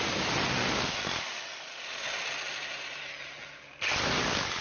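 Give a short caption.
Parkside PBH 1500 F6 SDS-Plus hammer drill in chisel mode, its pneumatic hammer mechanism pounding a chisel bit into a masonry wall. It runs loud in long stretches, stopping briefly several times.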